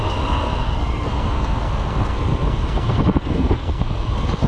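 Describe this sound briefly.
Motorcycle riding along a road, its engine running steadily under heavy wind buffeting on the microphone.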